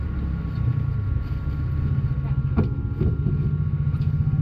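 A motor vehicle engine running close by, a steady low pulsing hum that rises slightly in pitch near the end. Two short knocks come about three seconds in.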